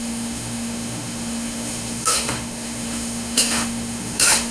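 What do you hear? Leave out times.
A utensil scraping and clinking in a cooking pan, about ten short sharp strokes at uneven intervals, over a steady low hum and a faint hiss.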